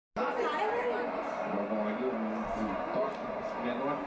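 Several voices talking over one another in unintelligible chatter, beginning abruptly about a third of a second in.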